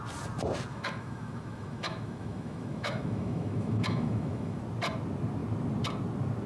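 A clock ticking faintly, once a second, in a quiet room, with a couple of slightly louder clicks near the start.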